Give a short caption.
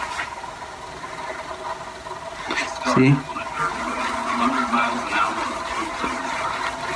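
Microfiber towel rubbed over short curly hair to twist it: a faint rustling.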